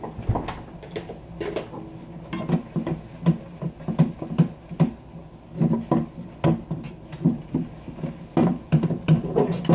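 Spatula stirring sauce in a frying pan: a run of short knocks and scrapes against the pan, roughly one or two a second.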